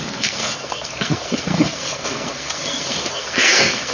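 An African elephant at a mud wallow: a few faint low grunts, then near the end a short, loud hissing rush as it blows mud out of its trunk over its back.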